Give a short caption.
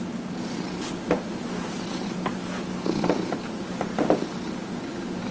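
Domestic orange tabby cat purring steadily while being massaged, with a few short rustles as hands shift over its fur.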